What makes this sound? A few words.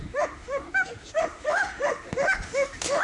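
dog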